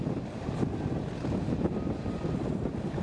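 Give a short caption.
Class 37 diesel locomotive 37405, with its English Electric 12CSVT engine, hauling a train at speed, heard from an open coach window behind it as a steady, loud, deep rumble mixed with wheel-on-rail noise and wind buffeting the microphone.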